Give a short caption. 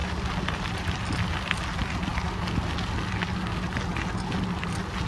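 Bicycle rolling along a forest path: a constant crackle of small ticks from the tyres over the ground, over a steady low rumble.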